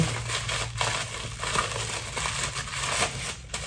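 White paper wrapping crinkling and rustling in irregular bursts as it is unwrapped by hand.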